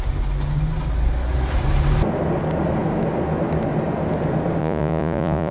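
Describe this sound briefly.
Vehicle noise heard from inside a moving vehicle.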